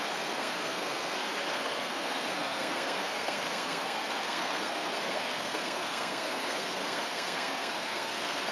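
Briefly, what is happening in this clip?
Steady rushing of fast whitewater at the Eisbach standing river wave.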